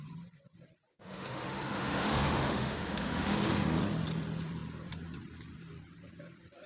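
A motor vehicle engine running steadily in the background, swelling louder about one and a half to three and a half seconds in and cutting out briefly once, with a few light metallic clicks from hand tools on engine parts.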